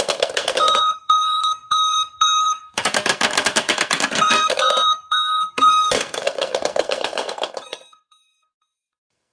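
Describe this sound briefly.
Sonic Alert "The Skull" alarm clock going off: groups of three short high beeps alternating with a louder, fast-pulsing buzz.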